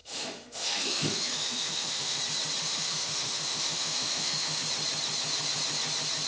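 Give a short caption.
Corded electric drill spinning over a 1959 Mitsubishi Silver Pigeon scooter engine through a socket adapter, without the engine catching.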